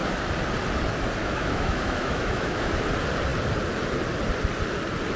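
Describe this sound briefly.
Steady rush of flowing river water, an even hiss without pauses.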